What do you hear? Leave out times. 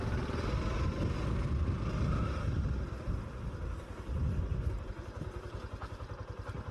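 Motorcycle engine running at low speed with a steady low pulsing beat.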